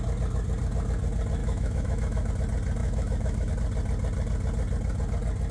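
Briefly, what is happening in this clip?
Vehicle engine idling steadily through a new exhaust system with no catalytic converter, a low, even idle that doesn't change pitch.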